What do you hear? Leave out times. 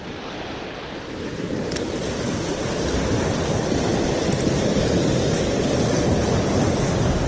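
Sea surf washing and breaking over shoreline rocks, with wind buffeting the microphone.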